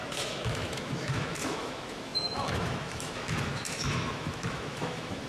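Basketball bouncing on a gym floor during play, with repeated thuds, a short high squeak about two and a half seconds in, and players' voices in the background.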